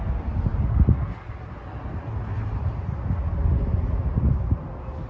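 Wind rumbling and buffeting on a handheld phone microphone over outdoor lot ambience, with a louder low thump a little over half a second in.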